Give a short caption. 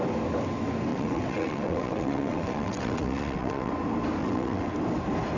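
JR 185 series electric train running, with the steady noise of its wheels on the rails and its running gear heard from the driver's cab, and a faint steady high tone underneath.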